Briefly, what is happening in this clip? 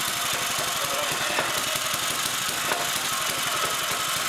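Freshly rebuilt Honda 4.5 hp single-cylinder four-stroke go-kart engine running steadily at idle on its first test run after the valves were lapped.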